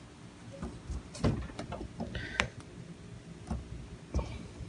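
Irregular light clicks and taps from handling, with one short high squeak about halfway through.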